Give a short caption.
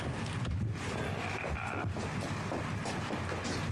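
Footsteps of several people walking, a run of irregular knocks over a steady low hum.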